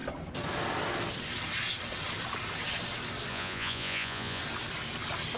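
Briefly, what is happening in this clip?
Milky soybean-milk marinade pouring and splashing off chicken pieces into a plastic colander in a steel sink.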